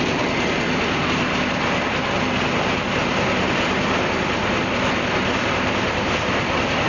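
Corn sheller running: a small petrol engine running steadily at speed, turning the sheller's drum through a V-belt, with a dense, even mechanical rattle over the engine note.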